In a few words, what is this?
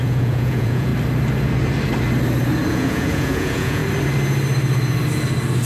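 passenger train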